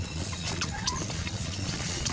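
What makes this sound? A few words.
monkey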